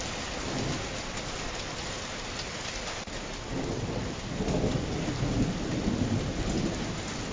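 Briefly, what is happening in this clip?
Steady rain falling, with low rolling thunder rumbles that swell and fade again and again.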